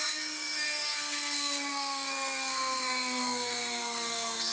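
Small electric rotary tool in a drill-press stand running at speed as its bit bores into a cured polymer clay bead: a steady whine that sags slightly in pitch under the load.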